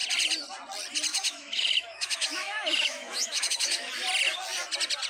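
Several downy hawk nestlings calling over and over, short shrill harsh cries about once or twice a second, often overlapping.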